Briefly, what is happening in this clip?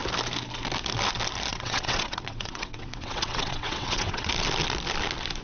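Clear plastic bakery bags crinkling and rustling in uneven spurts as bagels are slipped into them and handled.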